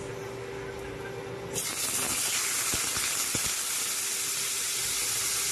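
Marinated pork steak laid into hot oil in a frying pan starts sizzling loudly about one and a half seconds in, then keeps up a steady hissing sizzle with a few light clicks. Before the sizzle there is only a steady hum.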